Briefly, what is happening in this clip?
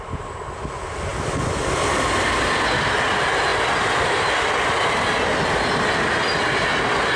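Electric-hauled train of ICRm intercity coaches passing close by at speed.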